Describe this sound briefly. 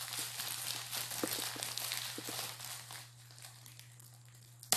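Clear plastic packaging crinkling and rustling as hands pull and tear at it.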